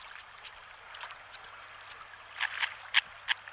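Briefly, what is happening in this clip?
Coots calling.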